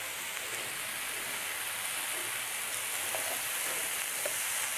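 Chicken breast fillets frying in a little oil in a nonstick pan: a steady sizzling hiss with a few small pops, growing slightly louder.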